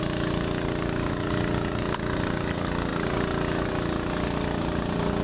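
Engine-driven pump running steadily at a constant pitch, draining floodwater from a parking lot.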